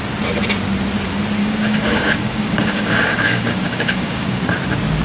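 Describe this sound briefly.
Soft pastel stroking and scratching across rough, textured paper as a light colour is laid on.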